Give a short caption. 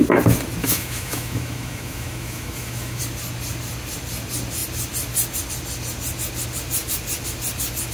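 A paintbrush's metal ferrule clicking against the rim of a small glass ink sample vial.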